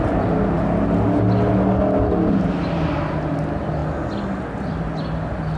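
A motor vehicle's engine hum, steady in pitch, growing louder about two seconds in and then fading away.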